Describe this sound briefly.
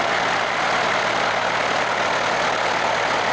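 The six-cylinder de Havilland Gipsy engines of a de Havilland DH.89 Dragon Rapide biplane running steadily on the ground.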